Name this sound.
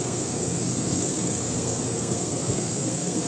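speaker hiss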